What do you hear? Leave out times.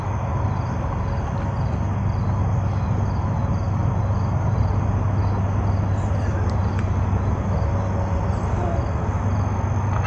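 An approaching Amtrak P32AC-DM diesel locomotive rumbles, louder as it nears.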